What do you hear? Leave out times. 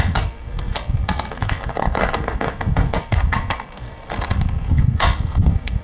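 Fingers and nails handling a hard plastic toy handbag close to the microphone: irregular clicks and taps, a few sharper than the rest, over low handling noise.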